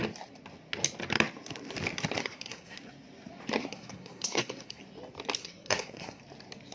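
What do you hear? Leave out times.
Rustling and crinkling with many scattered clicks and light knocks as small objects such as pens are handled close to the microphone.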